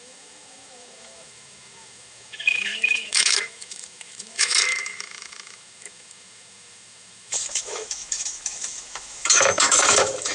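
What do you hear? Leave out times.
Mostly quiet.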